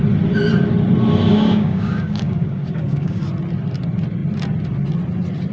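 A steady low mechanical rumble, with a few sharp clicks from the plastic toner cartridge being handled.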